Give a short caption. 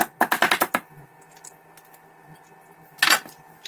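A cleaver-style kitchen knife chopping and dicing an onion on a plastic cutting board.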